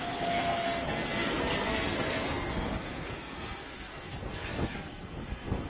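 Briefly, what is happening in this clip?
Jet airliner's engines on landing approach: a steady loud rumble with a single whine that slides slowly down in pitch as the plane passes.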